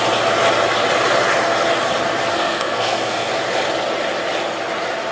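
MBTA F40PH-type diesel commuter-rail locomotive running as it approaches, a steady heavy engine drone that eases off slightly near the end.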